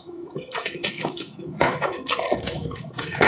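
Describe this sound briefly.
Close-miked eating of ramen noodles: wet slurping and chewing, with many sharp clicks of a fork against the plate.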